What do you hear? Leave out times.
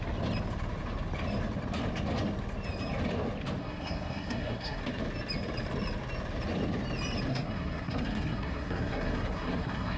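Farm tractor engine running as it tows a flatbed trailer along a dirt track, with irregular knocks and rattles from the trailer.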